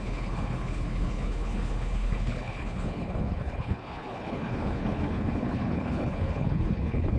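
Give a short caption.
2021 Rheem Classic 14 three-ton central air conditioner's outdoor unit running steadily, its compressor humming under the rush of the condenser fan.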